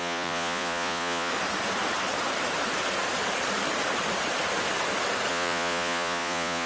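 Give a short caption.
Small waterfall: water rushing in a steady stream over rock ledges.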